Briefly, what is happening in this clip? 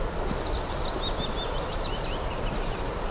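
Outdoor ambience.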